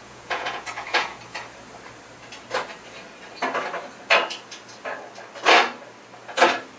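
Irregular clicks and knocks of hands working in an IMSAI 8080 computer's card cage. The loudest knock comes about five and a half seconds in and another just before seven, over a faint low steady hum.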